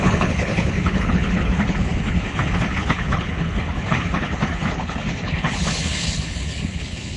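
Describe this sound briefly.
A steam locomotive hauling coaches approaches and passes.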